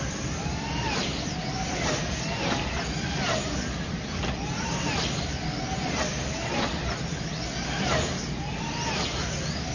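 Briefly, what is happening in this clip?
Wing slot cars racing on a large multi-lane track.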